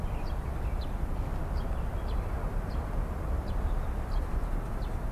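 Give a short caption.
Steady outdoor city background noise with a low rumble, like distant traffic.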